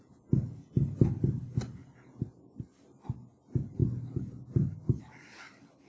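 Marker writing on a whiteboard: a run of soft, irregular taps and knocks as the strokes are drawn, with faint scratching, stopping about five seconds in.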